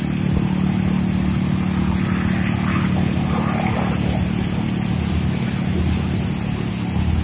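A motor engine running steadily, a low hum with a held pitch, swelling slightly near the end.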